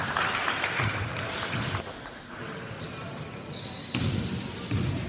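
Basketball bouncing on a wooden gym floor with repeated thuds, amid game noise and voices echoing around a large hall. A couple of short high-pitched squeaks come about two and a half to three and a half seconds in.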